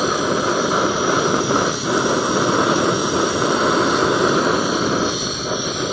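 Portable butane camping stove burning under a pot of water, a steady rushing hiss from the gas flame.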